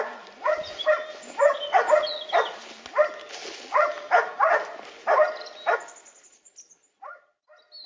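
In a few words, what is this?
dog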